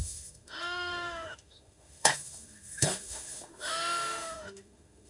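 A goat or sheep bleating twice, each call about a second long and arching up then down in pitch. Between the calls come two sharp taps, from hands sorting wild figs on a metal tray.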